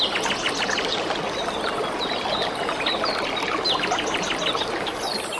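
Flowing, trickling water with many birds chirping, their calls short falling notes.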